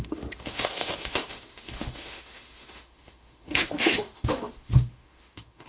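Wrapping crinkling and tearing as a sealed cardboard trading-card box is opened by hand, followed by several sharp knocks as the box is handled.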